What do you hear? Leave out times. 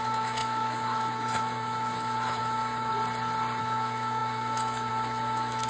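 Electric meat grinder motor running with a steady whine, pushing ground venison through the stuffing tube into a sausage casing.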